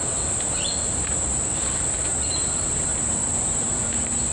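Steady high-pitched insect trill, unbroken on one tone, with a couple of faint clicks.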